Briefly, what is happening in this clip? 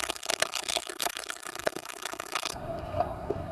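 A quick run of small, irregular clicks and light rubbing.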